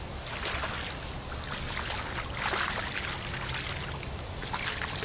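A hooked bass splashing and thrashing at the pond's surface as it is reeled in to the bank, in several spells of splashing, the loudest about two and a half seconds in.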